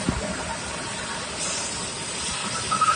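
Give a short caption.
Sawmill band saw running and cutting a log on its carriage.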